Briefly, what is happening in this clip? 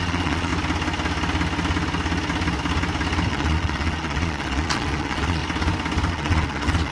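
Diesel tractor engine running steadily with a fast, pulsing throb while it works a front-mounted crane boom.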